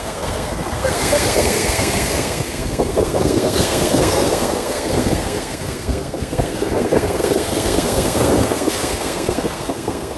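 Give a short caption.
Beach ambience: surf washing on the shore, wind on the microphone and people talking in the background, rising and falling slowly.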